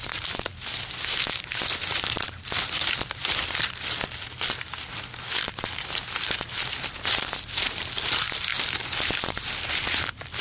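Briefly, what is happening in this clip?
Giraffe browsing in a tree, stripping and chewing leaves and twigs: an irregular, continuous crackling, tearing and rustling.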